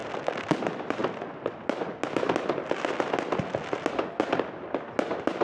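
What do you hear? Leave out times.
Aerial fireworks display: shells bursting overhead one after another, a dense, unbroken run of sharp bangs and crackles.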